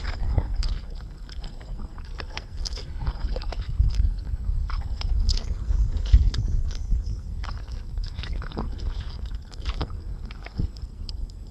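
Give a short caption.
Kayak paddle strokes on calm water: irregular splashes and drips as the blades dip and lift.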